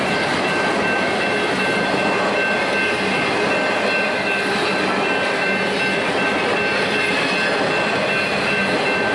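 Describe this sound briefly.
Union Pacific freight train of empty intermodal well cars rolling past at close range: the loud, steady noise of steel wheels on the rails, with a steady high-pitched ringing squeal from the wheels on top.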